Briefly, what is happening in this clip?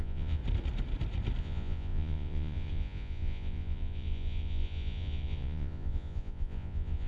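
Wind rumbling steadily on the microphone.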